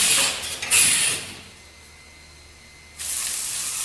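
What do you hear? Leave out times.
Samfull Q1-520 vertical form-fill-seal packing machine with its multihead combination weigher running through its bagging cycle, one bag per cycle.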